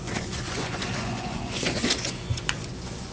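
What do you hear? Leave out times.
Light handling noises at a workbench: scattered clicks and knocks.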